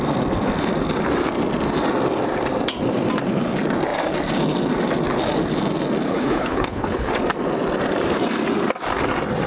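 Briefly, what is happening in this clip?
Skateboard wheels rolling over pavement with a continuous grinding noise, broken by occasional sharp clacks of the board.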